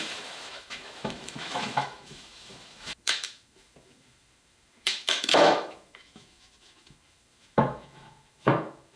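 A heavy paper sack of concrete mix is dragged and slid across a plywood bench, rustling and scraping, as weights are taken off a veneer glue-up. About four and a half seconds in comes a loud clatter of wooden boards and weight being handled, then two single knocks as boards are set down on the bench.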